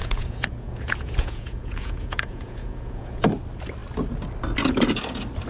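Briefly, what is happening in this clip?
Scattered knocks and clatter of a landing net and fishing gear being handled against a small boat's hull, over a steady low rumble.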